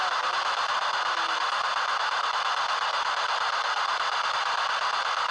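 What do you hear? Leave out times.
P-SB7 spirit box sweeping through radio stations, heard through an external speaker.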